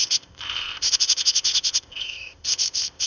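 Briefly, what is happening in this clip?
Frogs calling in fast pulsing trills that start and stop in bouts, with a few bird chirps.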